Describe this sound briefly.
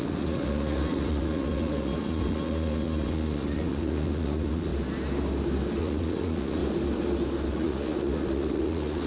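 Passenger motor launch under way, heard from on board: its engine runs with a steady low drone, under a rushing noise of water and wind.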